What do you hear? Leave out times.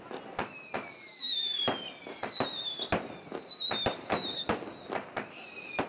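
Aerial fireworks display: a quick series of sharp bangs from bursting shells.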